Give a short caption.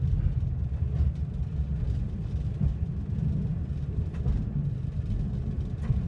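Class 141 Pacer railbus under way, heard from inside the cab: a steady low rumble of its Cummins diesel engine and running gear, with a few light clicks at uneven intervals.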